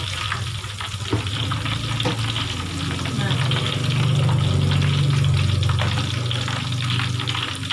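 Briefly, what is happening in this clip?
Tofu cubes deep-frying in very hot oil in an aluminium wok, a dense steady crackling sizzle, while a wire-mesh skimmer keeps stirring them round the pan, with a low rumble underneath. The half-cooked tofu is kept constantly moving in the oil so that it puffs up round and crisp.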